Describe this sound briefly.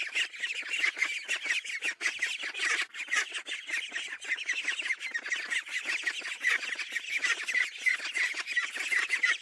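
A large flock of ducklings peeping loudly and densely.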